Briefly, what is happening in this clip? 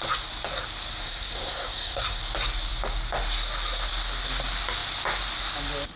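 Ground spice paste sizzling in hot oil in a non-stick frying pan while a metal spatula stirs it, with frequent scrapes and taps of the spatula against the pan; the paste is being sautéed until its raw smell cooks off.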